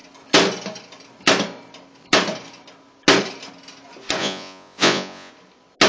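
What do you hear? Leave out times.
A metal toaster oven clanking as a cat paws and pries at it to get it open.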